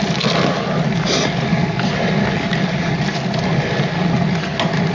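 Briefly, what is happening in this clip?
Road bike climbing slowly up a steep lane: steady rolling and drivetrain noise mixed with wind buffeting the microphone, and a few sharp clicks.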